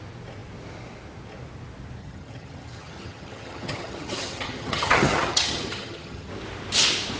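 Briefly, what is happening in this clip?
Movement sounds of a solo iaido kata performed with a katana: after a quiet start, a series of short swishes and rustles as the sword is drawn and cut through the air and the feet and hakama move on the mat.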